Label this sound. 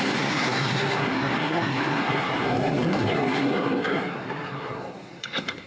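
machine tool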